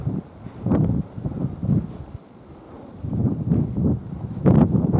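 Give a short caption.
Footsteps crunching and scuffing over debris-strewn ground, with irregular small clicks and cracks.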